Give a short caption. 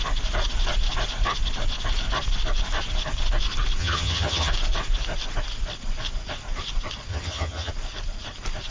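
A dog panting hard and fast.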